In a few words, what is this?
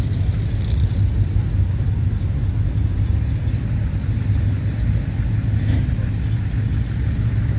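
car engine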